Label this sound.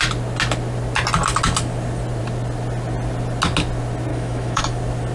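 computer keyboard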